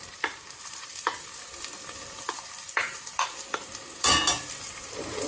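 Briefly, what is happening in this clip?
Chopped onions frying in oil in a stainless steel pot with a steady sizzle, while a spatula stirs in chopped garlic, scraping and clicking against the pot.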